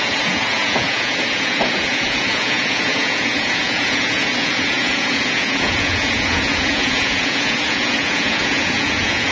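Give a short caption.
Sawmill's large vertical band saw running, a steady loud machine noise with a hissing edge.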